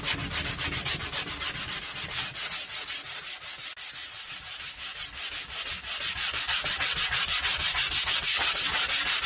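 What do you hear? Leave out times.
Wooden electric guitar body being hand-sanded with a sanding block in rapid back-and-forth strokes, smoothing the belly and arm carves.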